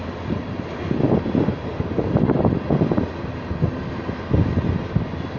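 A freight train of covered hopper cars rolls past with a steady rumble. Groups of wheel clicks and clatter come every second or so as the car trucks pass over the rail joints.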